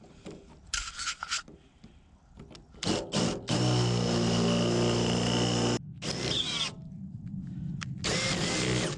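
Electric drill drilling out a car's locking gas cap, running in several bursts. The longest run lasts about two seconds, starting about three and a half seconds in, and the later runs carry a high whine.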